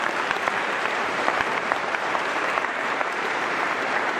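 Audience applauding: many hands clapping at once, at an even level.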